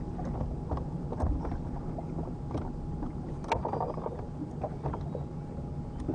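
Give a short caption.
Bass boat's bow-mounted electric trolling motor running with a steady low hum and a thin steady whine, broken by four sharp knocks.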